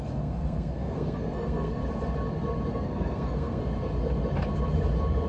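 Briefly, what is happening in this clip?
Electric train pulling out and accelerating, heard from inside a car.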